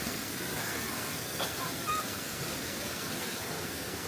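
Floodwater rushing in a steady, unbroken noise.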